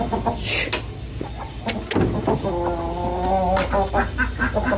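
Aseel chickens clucking in short calls, with one drawn-out call about two seconds in that lasts just over a second. A few sharp clicks are heard alongside.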